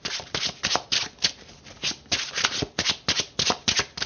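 A deck of tarot cards being shuffled in the hands: quick, crisp papery strokes of cards sliding and slapping together, about three a second.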